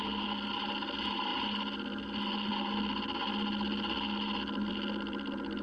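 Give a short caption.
Milling machine running an end mill along the inside edge of a metal T6 turbo exhaust flange: a steady motor hum with a high cutting whine.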